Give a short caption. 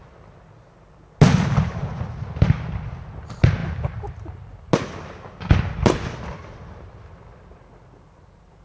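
Aerial firework shells bursting: nearly twenty sharp bangs in loose groups, each trailing off in a rolling echo.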